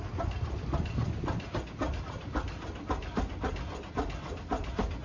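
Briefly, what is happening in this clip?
Antique heavy farm tractor engine running at a slow, even beat.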